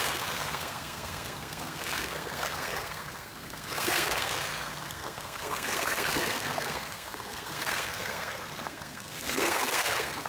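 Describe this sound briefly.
Small waves lapping and washing at the lake's edge.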